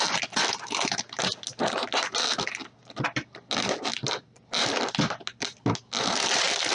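Plastic packaging crinkling and crackling as it is handled and moved, in fits and starts with short pauses between.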